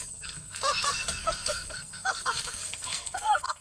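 An animal's short, repeated cries, each rising and falling in pitch, coming in quick uneven runs.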